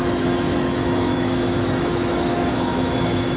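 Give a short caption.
Helicopter turbine engine and rotor running, a loud, steady drone with a constant low hum.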